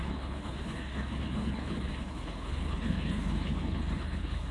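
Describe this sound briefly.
Diesel shunting locomotive running as it moves slowly with a rake of covered freight wagons.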